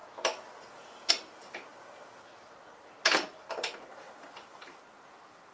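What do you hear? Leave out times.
A hammer striking a metal extension rod set against the carburetor of a Honda Harmony 215 mower engine, to drive loose a carburetor that is stuck fast after years outdoors.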